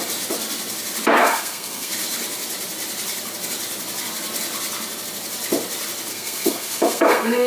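Bamboo matcha whisk swishing and scraping in a ceramic bowl as matcha is whisked in a zigzag to a froth: a faint steady scratching, with a few short sharp knocks, the loudest about one and a half seconds in and a few more near the end.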